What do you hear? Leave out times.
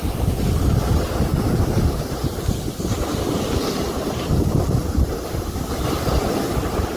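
Wind buffeting the microphone in uneven gusts, over small waves washing onto a shingle beach.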